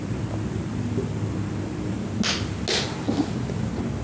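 Two sharp clicks about half a second apart, then a few faint taps, as a sauce bottle and a spoon are handled over ceramic plates on a table.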